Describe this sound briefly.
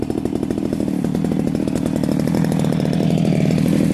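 A few knocks.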